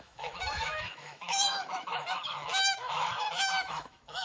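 A flock of domestic geese honking repeatedly, several birds calling over one another in short, nasal honks.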